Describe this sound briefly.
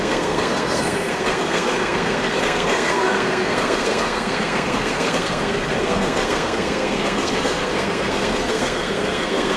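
Long Canadian Pacific coal train's cars rolling past steadily.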